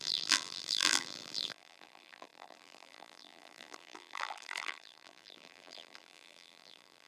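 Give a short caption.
Birds chirping.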